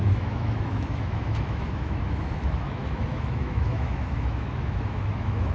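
Steady low vehicle rumble with a faint hiss above it and no distinct events.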